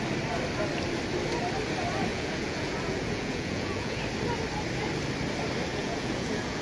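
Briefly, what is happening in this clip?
Steady rush of muddy floodwater flowing through a street.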